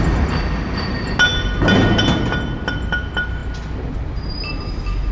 kunst beim bau, friedrichshain berlin
Berlin, Germany